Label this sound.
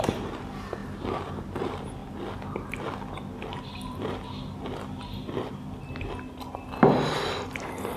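chip bag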